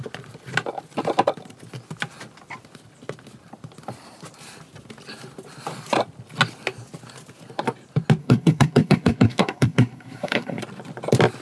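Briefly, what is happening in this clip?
Plastic glazing beads being handled and fitted into a double-glazed window frame.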